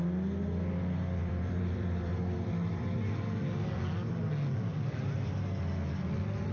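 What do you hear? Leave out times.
Several junk race cars' engines running hard at once, their pitches overlapping and rising and falling as the drivers rev up and back off.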